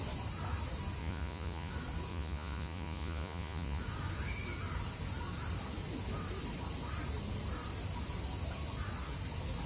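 Steady high-pitched buzz of a summer cicada chorus, with faint scattered voices or calls underneath.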